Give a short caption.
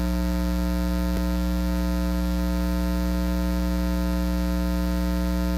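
Steady electrical mains hum in the audio feed: a constant low buzz with a ladder of higher overtones.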